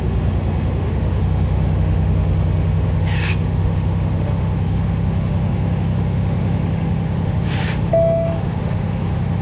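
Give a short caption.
Semi truck's diesel engine running with a steady low drone heard from inside the cab.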